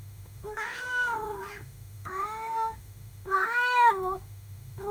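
An elderly calico cat howling: four drawn-out yowls, each rising and then falling in pitch, with short pauses between them, the first starting just under a second in.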